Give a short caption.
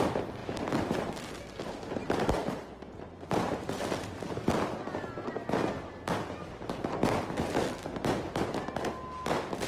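Dense New Year fireworks and firecrackers going off all at once, with overlapping bangs and crackling that hardly pause.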